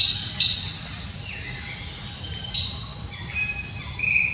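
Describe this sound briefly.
Steady, high-pitched drone of insects in the trees.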